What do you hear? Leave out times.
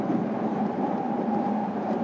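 Electric commuter train heard from inside the car as it pulls away and gathers speed: the traction motors' whine rises in pitch.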